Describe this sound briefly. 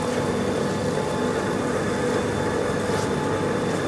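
Baader 694 meat-bone separator running steadily while separating cod into fish mince: an even machine hum with a few faint ticks.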